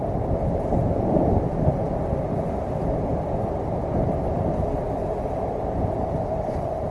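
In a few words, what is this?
wind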